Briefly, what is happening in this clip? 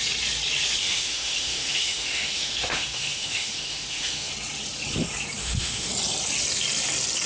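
Fish fillets shallow-frying in hot oil in a skillet.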